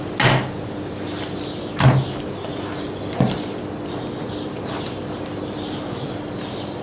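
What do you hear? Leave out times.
A knife knocking against a wooden cutting board while raw ribs are trimmed: about seven sharp knocks spread unevenly.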